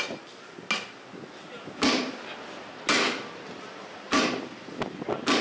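Hammer blows on metal: two lighter taps, then four heavy strikes about a second apart, each with a brief metallic ring.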